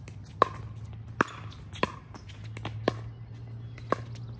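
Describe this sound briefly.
Pickleball paddles hitting a plastic pickleball back and forth in a rally.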